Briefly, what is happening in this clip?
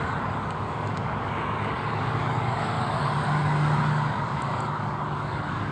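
Steady road-traffic noise from nearby roads.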